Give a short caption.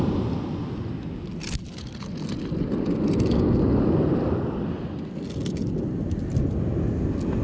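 Surf breaking and washing up a sand beach, its level swelling and ebbing, with wind buffeting the microphone.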